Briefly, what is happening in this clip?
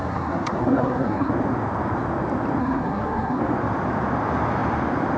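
Steady droning of a distant airplane's engines.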